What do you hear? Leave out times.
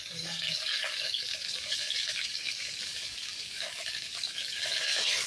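Halved brinjal (eggplant) sizzling as it shallow-fries in a metal kadai, with a metal spatula scraping and knocking against the pan as the pieces are turned.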